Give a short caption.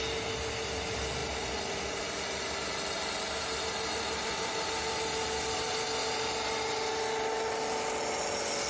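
WS-L1530A automatic CNC wood lathe running, its spinning abrasive brush wheel sanding a turned wooden spindle: a steady mechanical hum with a held tone over a rubbing hiss.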